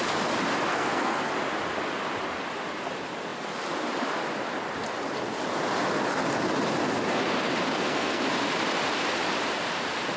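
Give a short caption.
Ocean surf.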